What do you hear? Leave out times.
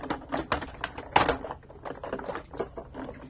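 Hands handling a large plastic toy truck: irregular clicks, taps and knocks of hollow plastic parts and fingertips pressing on the plastic.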